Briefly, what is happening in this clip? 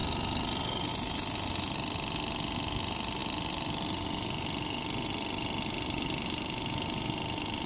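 Panasonic heat pump's compressor running with a steady mechanical whirr and several high, steady whines over it. The owner takes the compressor to be defective.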